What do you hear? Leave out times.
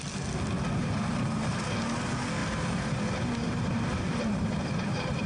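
Off-road race buggy's engine running hard at high revs, its pitch shifting as it pulls.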